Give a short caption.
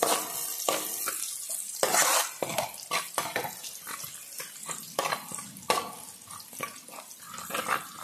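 Metal spatula scraping and clanking against a metal wok while minced aromatics sizzle in hot oil.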